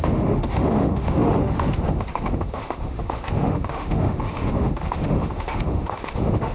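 Hoofbeats of a pinto horse moving along a dirt woodland trail, repeated knocks at a steady pace over a constant low rumble.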